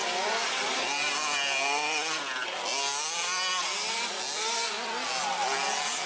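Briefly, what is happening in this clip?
Several 1/5-scale 4WD remote-control race trucks with small two-stroke petrol engines, revving up and down as they race. Their engine notes rise and fall and overlap throughout.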